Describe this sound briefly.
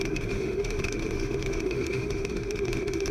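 Loud, steady wind and road noise on a bicycle-mounted camera's microphone while riding.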